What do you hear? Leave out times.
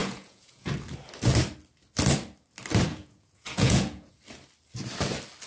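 Plastic stretch wrap being cut and pulled off a cardboard shipping box, crackling and tearing in a string of irregular bursts.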